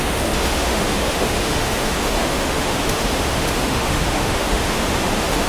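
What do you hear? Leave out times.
Steady rush of a waterfall and stream with rain falling, an even wash of water noise.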